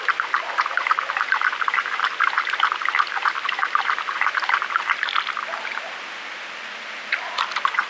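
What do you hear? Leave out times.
Coyote lapping water from a bowl.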